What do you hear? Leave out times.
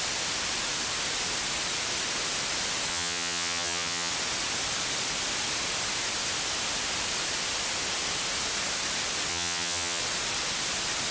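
Steady hiss of microphone and recording noise with no other activity, broken only by a couple of faint ticks late on.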